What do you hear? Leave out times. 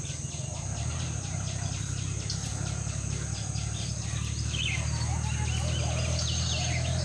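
Small birds chirping in bamboo over a steady, rapidly pulsing insect buzz.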